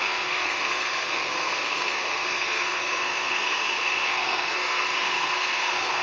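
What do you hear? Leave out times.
Handheld hair dryer running steadily on high, blowing poured acrylic paint out into a bloom, its pitch dipping briefly a couple of times.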